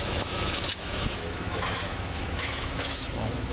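An engine running steadily at idle, with a few light clicks over it.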